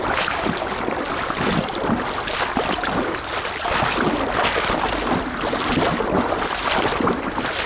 Soundscapes > Nature
A recording of me wading through water knee deep.